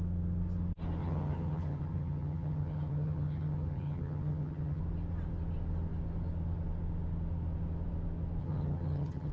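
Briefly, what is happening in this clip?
Steady low road and engine drone of a car at highway speed, heard from inside the cabin.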